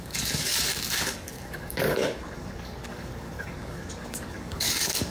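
Hard lumps of sugar loaf being handled on their paper wrapper on a countertop: a few brief rustles and clicks, the loudest a knock about one and a half seconds in.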